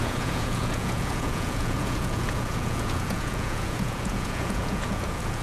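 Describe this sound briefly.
Steady heavy rain from a severe thunderstorm.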